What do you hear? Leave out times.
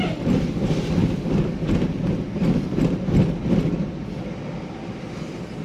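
Car tyres running over painted transverse rumble strips, heard inside the cabin as a loud low rumble with rapid clatter.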